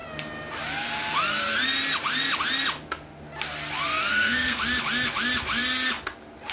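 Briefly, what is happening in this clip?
Hitachi WR12DM2 12-volt cordless impact wrench run free on the trigger.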